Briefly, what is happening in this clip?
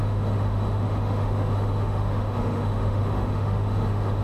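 Cessna 182's six-cylinder engine and propeller droning steadily, heard inside the cabin at approach power on short final.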